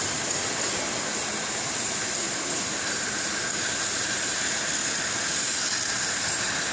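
CNC gantry cutting torch cutting through thick steel plate with a steady hiss. A faint high tone joins in about halfway through.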